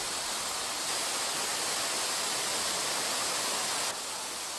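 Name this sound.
waterfall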